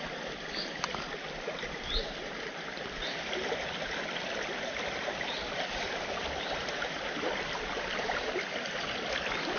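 Shallow, fast stream water running steadily over its bed. Short high chirps repeat about once a second through the first half.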